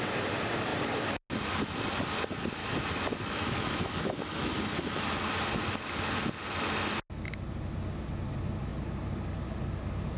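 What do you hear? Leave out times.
1981 Chevrolet Silverado pickup's engine running at idle.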